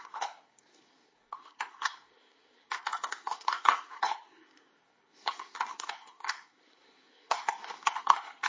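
A spoon scraping tomato paste out of its container and clinking against it and the cooking pot, in five or six short bouts of scrapes and taps with pauses between.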